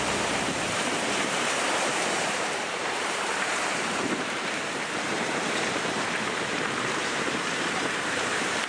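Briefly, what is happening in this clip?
Floodwater from a torrential downpour rushing down a street, a loud, steady wash of water noise. Vehicle engines are heard under it, with cars driving through the runoff.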